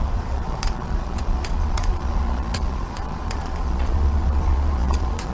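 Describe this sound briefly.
Balisong (butterfly knife) being flipped.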